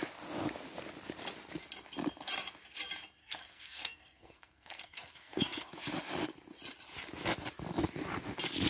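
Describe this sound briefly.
Light metallic jingling and clinking from a steel coyote power ram and snare cable being handled, with irregular boot shuffles in snow.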